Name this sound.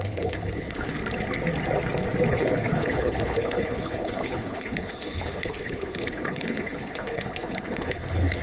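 scuba bubbles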